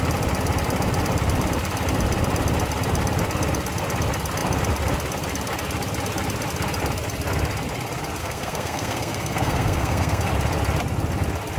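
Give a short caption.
The truck's Caterpillar diesel engine running steadily, heard close up at the engine bay.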